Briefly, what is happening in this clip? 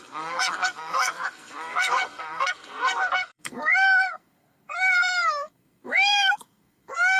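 Animal calls from a string of different recordings cut one after another. First come pitched cries over a held tone.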